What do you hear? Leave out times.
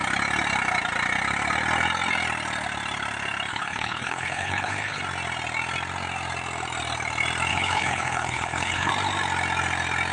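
Eicher tractor's diesel engine working hard under load while bogged in deep mud with a loaded trolley, its speed rising and falling.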